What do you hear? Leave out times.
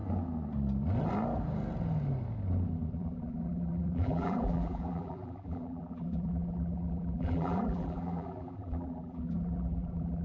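Lamborghini Urus Performante's twin-turbo V8 running at idle through its twin titanium tailpipes and revved in a series of short, sharp throttle blips, each rising and dropping straight back.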